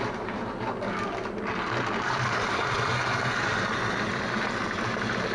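Plastic bag of rice rustling and crinkling as it is handled over the barrel, louder from about one and a half seconds in.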